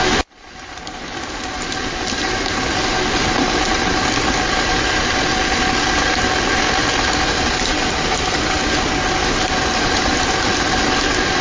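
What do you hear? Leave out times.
A steady mechanical hum carrying a few faint steady tones.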